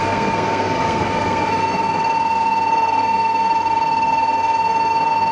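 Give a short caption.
Shinkansen platform departure bell ringing continuously on one steady high tone, signalling that the train is about to leave.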